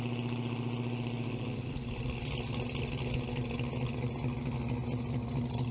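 Plymouth Barracuda's V8 engine idling steadily through its exhaust, with no revving; its tone changes slightly about one and a half seconds in.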